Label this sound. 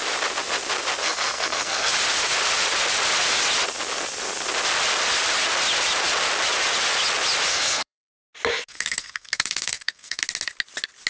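wood chisel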